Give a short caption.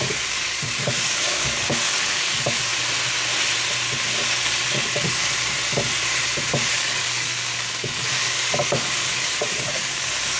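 Chunks of red potato, carrot and onion sizzling in a frying pan while a wooden spoon stirs them, with frequent irregular clacks of the spoon and the vegetables knocking against the pan over a steady hiss.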